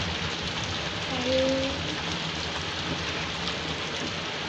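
Steady rain falling and splashing on a concrete rooftop, with a short low hum about one and a half seconds in.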